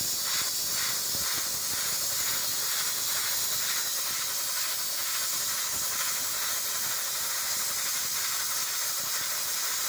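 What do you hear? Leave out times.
Steam jetting hard from a pressure cooker's vent.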